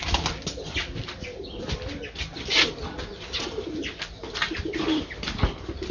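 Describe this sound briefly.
Small cage birds fluttering inside wire birdcages as the cages are lifted and carried.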